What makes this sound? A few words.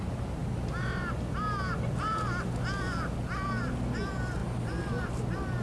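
crow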